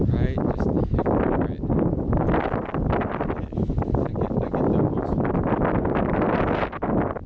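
Wind buffeting the microphone of a handheld camera: a loud, rough, steady noise that eases briefly near the end.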